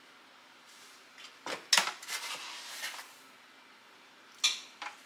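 Granulated sugar tipped from a plastic measuring cup into a metal stand-mixer bowl: a short rush of pouring grains with clinks and knocks about one and a half seconds in, then two sharp clinks near the end as the cup meets the bowl.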